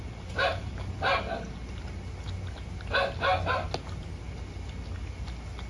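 A dog barking in short, high barks: two about half a second in, then three in quick succession around three seconds in.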